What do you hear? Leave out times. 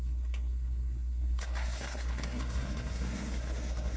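A 1956 Johnson Javelin 30 HP electric-start two-cylinder two-stroke outboard starting up. After a steady hum.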